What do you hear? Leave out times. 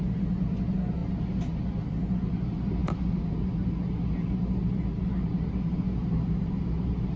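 Steady low rumble of a Sounder commuter train running along the tracks, heard from inside the passenger car.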